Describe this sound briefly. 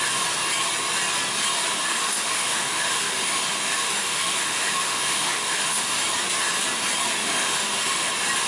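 Small drum coffee roaster running mid-roast: beans rattling steadily in the turning drum over the hum of its fan and burner.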